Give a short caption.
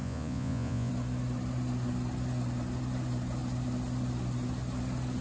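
New Holland TX68 Plus combine harvester working alongside a grain tractor while the combine unloads into the trailer.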